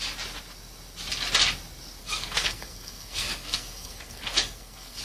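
Pages of a Bible being turned: soft, short paper swishes, about one a second.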